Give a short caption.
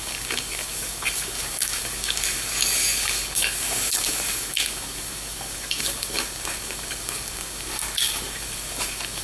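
A person chewing and biting food close to the microphone, a run of soft crackly mouth clicks with a few sharper crunches standing out.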